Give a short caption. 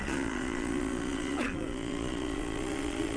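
Single-cylinder two-stroke engine of a 1981 Vespa PX with a new MHR under-slung expansion exhaust under hard acceleration.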